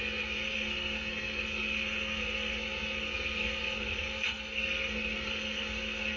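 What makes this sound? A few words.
garbage truck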